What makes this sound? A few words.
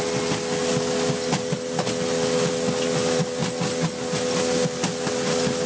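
motorboat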